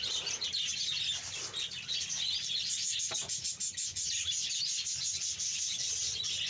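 A flock of caged birds chirping continuously, many calls overlapping in a dense chatter.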